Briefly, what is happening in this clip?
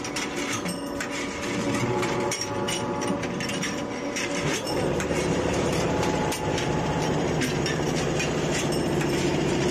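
Hydraulic thread rolling machine running, with frequent sharp metallic clicks and clatter.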